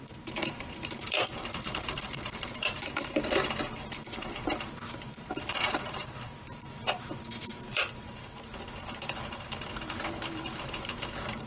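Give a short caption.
Small hand tool clicking and scraping against a metal part held in a machine vise.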